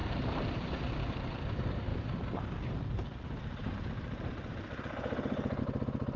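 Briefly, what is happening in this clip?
2018 KTM 500 EXC-F's single-cylinder four-stroke engine running under way, revving up and down through the gears.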